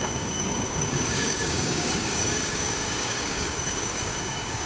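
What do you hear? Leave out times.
Siemens Combino low-floor electric tram rolling slowly past on its rails, a steady rumble with high-pitched tones running throughout.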